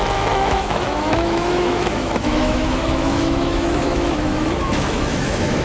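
Drift cars sliding in tandem: engines held at high revs, with the pitch rising and falling as the throttle changes, over squealing tyres.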